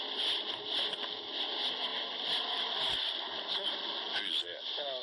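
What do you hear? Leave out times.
A loud, steady radio-style hiss with muffled, indistinct voices in it, as heard over a police wireless microphone transmission.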